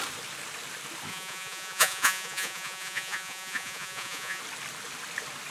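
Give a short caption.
Machete blade striking bamboo.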